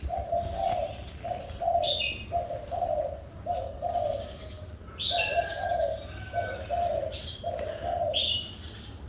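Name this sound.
dove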